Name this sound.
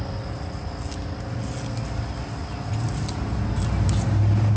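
engine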